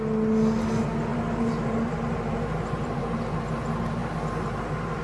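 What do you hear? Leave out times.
Hydraulic excavator's diesel engine running steadily under digging load.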